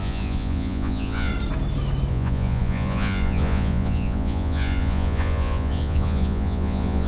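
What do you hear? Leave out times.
A dog eating cooked rice from a metal bowl: repeated chewing and smacking sounds, with a steady low hum underneath.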